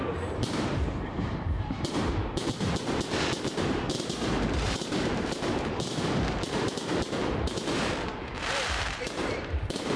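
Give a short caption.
Fireworks finale.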